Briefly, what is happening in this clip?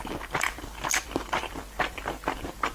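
Close-miked biting and chewing of a sauce-coated piece of meat: a run of small crunches and mouth clicks.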